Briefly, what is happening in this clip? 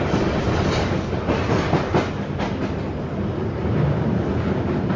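1972 Tube Stock train running at speed, heard from inside the carriage: a steady low rumble of wheels and running gear.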